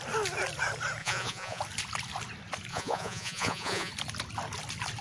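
Footsteps wading through shallow floodwater over grass, with many small irregular splashes and drips.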